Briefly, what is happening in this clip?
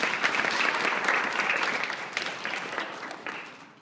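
A crowd of children clapping.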